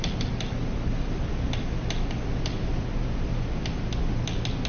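Scattered light clicks, a few at a time in small clusters, over a steady low hum.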